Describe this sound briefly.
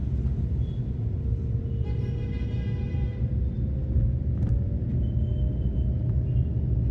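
Car driving on a city road, heard from inside the cabin: a steady low engine and tyre rumble.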